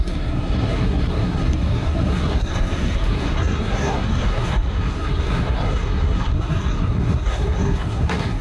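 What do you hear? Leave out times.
An Alexandria Ramleh line tram and street traffic run continuously at a tram stop.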